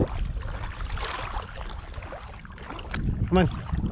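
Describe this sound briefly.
Shallow marsh water sloshing and splashing, with wind rumbling on the microphone.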